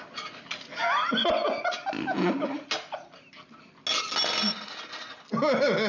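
A man and an older woman laughing hard in several bursts, the woman laughing through a mouthful of noodles with her hand over her mouth. There is a breathy, hissing burst a little past the middle.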